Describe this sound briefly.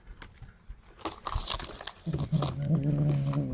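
Kitten growling low and steadily while guarding a toy mouse.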